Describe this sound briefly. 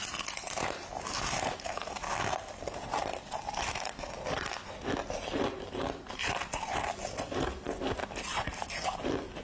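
Thin, frosty crushed ice being broken apart by hand and bitten and chewed: a dense, irregular run of crisp crunches and crackles.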